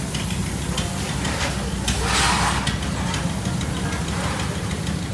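Fiat 680 tractor's diesel engine idling with a steady low drone and light ticking, with a brief hiss about two seconds in.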